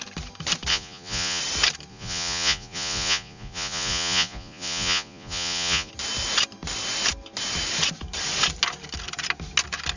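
Repeated mechanical rasping strokes, each about half a second long, coming roughly every two-thirds of a second with short gaps between them.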